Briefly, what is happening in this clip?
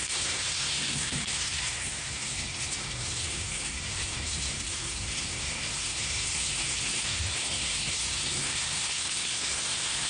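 Flour-dredged salmon strips frying in hot sunflower oil, sizzling and crackling.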